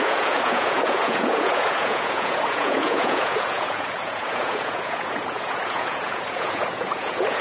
Hibiscus Coast, New Zealand - Buckleton Beach